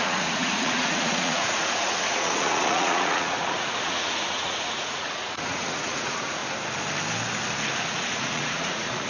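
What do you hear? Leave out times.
City buses and traffic on a rain-wet street: a steady hiss of tyres and rain, with bus engines running as buses pass and stop. The sound changes abruptly several times.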